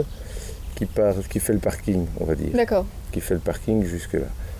Court-St.-Étienne, Belgique - Hydrangeas cultivator
Thierry de Ryckel speaks about his passion and work. He's an Hydrangeas cultivator. His plant nursery has 30.0000 hydrangeas and hemerocalles.
Court-St.-Étienne, Belgium